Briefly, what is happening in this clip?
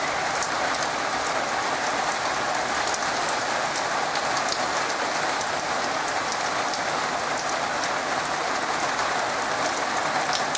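Heavy rain pouring steadily onto trees and the yard, a dense hiss full of fine drop patter.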